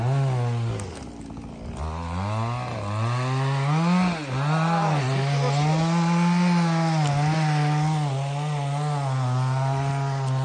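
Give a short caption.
Two-stroke chainsaw idling, revved to full throttle in three short bursts.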